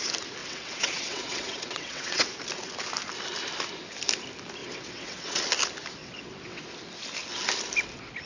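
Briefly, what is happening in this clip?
Footsteps and rustling through grass and brush as a person walks, irregular brushing and crackling.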